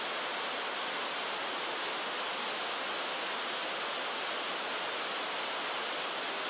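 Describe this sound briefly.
Steady, unbroken rushing of a large waterfall, with no let-up.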